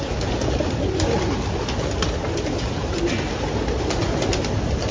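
A loft full of racing pigeons cooing together: a steady mass of overlapping low calls, with scattered faint clicks.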